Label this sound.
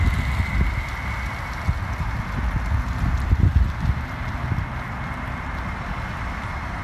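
wind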